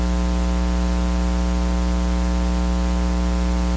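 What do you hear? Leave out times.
Steady electrical mains hum with a buzzy edge over a constant hiss, unchanging throughout; no voices or other sounds come through.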